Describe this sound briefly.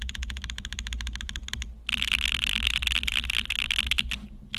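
Typing on a Newone Twilight TKL gasket-mount custom mechanical keyboard with factory-lubed TTC Tiger switches, a PC plate and PBT keycaps. Fast runs of keystrokes come in bursts broken by short pauses.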